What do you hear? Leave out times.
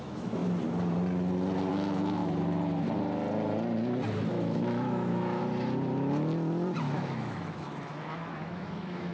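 Subaru Impreza GC8 Group A rally car's turbocharged flat-four engine at racing revs, its note climbing and dropping through repeated gear changes.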